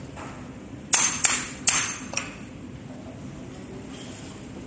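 Four sharp metallic clinks with a brief high ring, about a second in, from metal tools and parts being handled on a workbench.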